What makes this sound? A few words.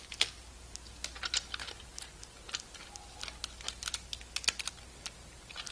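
handling noise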